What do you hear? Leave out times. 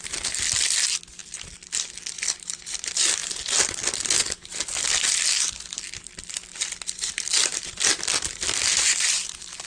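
Foil trading-card pack wrappers crinkling and tearing as packs of 2018 Optic baseball cards are opened by hand, mixed with cards rustling and sliding as they are sorted.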